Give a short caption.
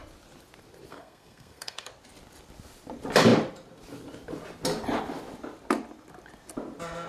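Scattered clicks, knocks and clunks of jumper-cable clamps and a spare battery being handled and moved.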